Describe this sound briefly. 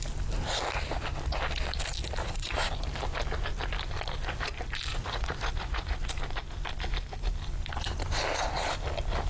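Close-miked eating: biting and chewing a fried spring roll with a shrimp filling, with crackly crunches, and chopsticks scraping on a plastic takeaway container. A steady low hum runs underneath.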